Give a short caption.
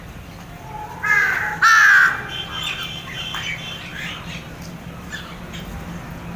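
Flock of crows cawing in repeated bouts of hoarse calls, several birds at once.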